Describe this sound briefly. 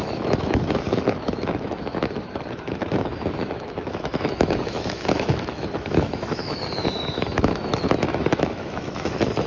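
Many fireworks and firecrackers going off at once: a dense, unbroken run of bangs, pops and crackle.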